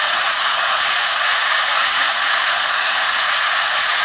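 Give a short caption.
Tractor-mounted bale wrapper running off a tractor, turning a round bale of haylage as it wraps it in stretch film: a steady, even mechanical noise with no distinct knocks or beats.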